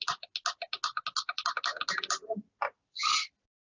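Rapid clicking of typing on a computer keyboard, about ten keystrokes a second for about two and a half seconds, followed by a short hiss near the end.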